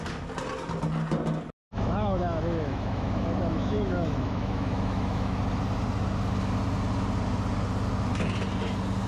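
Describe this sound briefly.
A vehicle engine idling with a steady low hum, with a few clanks of scrap metal being handled off a trailer.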